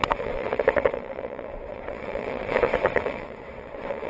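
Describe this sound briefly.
Wind buffeting an action camera's microphone on a moving road bike, swelling and easing, with dense crackling and rattling from road vibration coming through the camera mount.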